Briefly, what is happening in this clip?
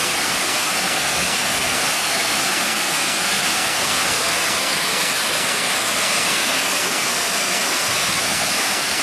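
Waterfall rushing steadily, an even hiss of falling water that never lets up.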